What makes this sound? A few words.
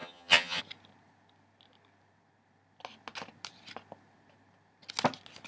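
paper pages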